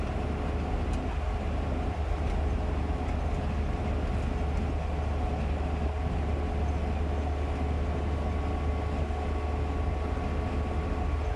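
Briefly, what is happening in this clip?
Steady engine and road noise inside a moving car's cabin, a deep rumble with a thin steady hum over it.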